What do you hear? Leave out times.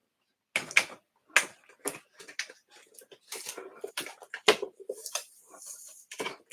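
Cardboard and plastic toy packaging being handled and opened: many small crackles and taps throughout.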